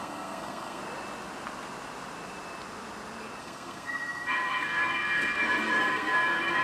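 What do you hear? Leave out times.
Stockholm metro train standing at a platform.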